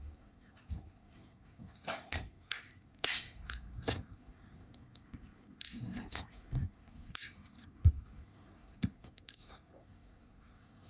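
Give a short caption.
Slime being played with: irregular sticky clicks and pops, some sharp, with short quiet gaps between them.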